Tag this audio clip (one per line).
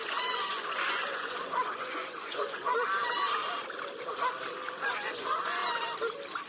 ambient
birds
field-recording
geese
goose
nature
reservoir
water